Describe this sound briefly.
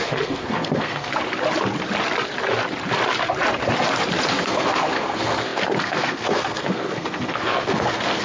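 River water lapping and splashing irregularly against a concrete embankment and rocks.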